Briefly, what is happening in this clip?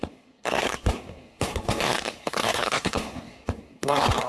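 Consumer fireworks battery (multi-shot cake) firing shot after shot.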